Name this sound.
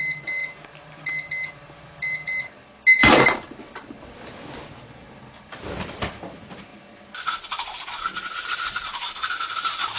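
alarm clock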